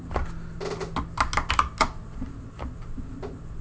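Computer keyboard keystrokes: an irregular string of sharp clicks over a faint, steady low hum.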